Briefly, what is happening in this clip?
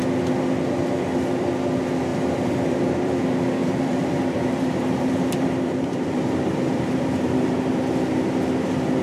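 John Deere S790 combine running steadily while harvesting soybeans, heard from inside the cab: a constant machine drone with a steady hum of several tones.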